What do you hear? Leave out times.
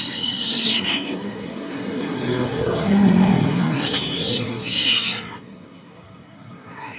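Tabby cat yowling while a monkey clambers on its back.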